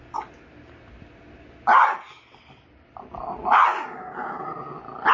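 Small white dog barking three times over his plate of vegetables, about one and a half seconds in, about three and a half seconds in and near the end, with growling from just before the second bark up to the third: the dog is guarding his food.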